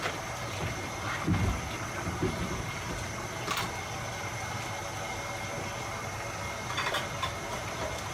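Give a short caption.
Kitchen faucet running steadily into a stainless steel sink, with scattered clinks and knocks from things handled in the basin.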